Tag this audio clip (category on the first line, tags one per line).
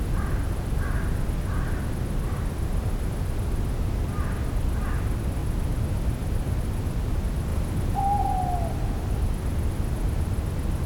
Soundscapes > Nature
Cote-dor
D104
forrest
late-evening